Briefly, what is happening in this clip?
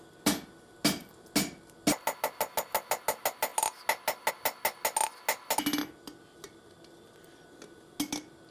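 Hand hammer striking a red-hot 52100 steel knife blade on an anvil, with single heavier blows between two long runs of rapid light blows, each strike ringing with a metallic tone. The blade is being forged into a preform, bent downward so that hammering in the bevels later will swing it back straight.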